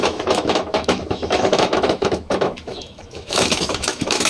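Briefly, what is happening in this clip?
Thin clear plastic blister packaging crackling and clicking as an action-figure set's tray is handled and pulled out of its cardboard box.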